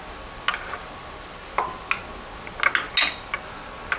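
A handful of light metal clicks and clinks, the loudest a little past two and a half seconds in, as a collet block holding the workpiece is turned over and seated in a milling machine vise.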